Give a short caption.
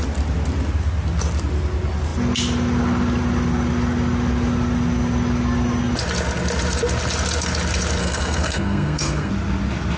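Home kitchen cooking sounds: a click.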